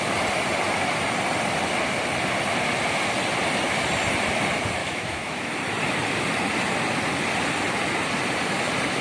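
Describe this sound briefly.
Steady rush of a swollen river running fast in flood, dipping briefly in level a few times.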